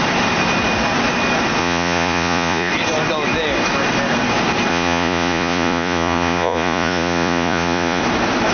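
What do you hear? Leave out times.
Powered roller conveyors and sortation machinery running in a parcel warehouse: a steady, dense mechanical noise of rollers and moving parcels.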